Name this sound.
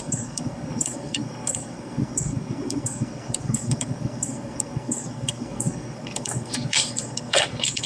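computer keyboard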